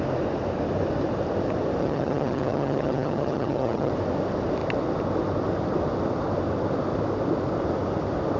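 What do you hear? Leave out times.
Steady rushing of a fast mountain stream.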